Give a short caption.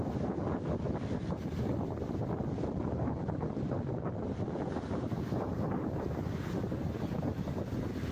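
Sea surf breaking and washing up onto a sandy beach, a steady rush of water with wind buffeting the microphone.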